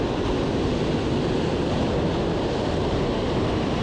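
Steady wash of waves on a sandy beach, with wind rumbling on the microphone.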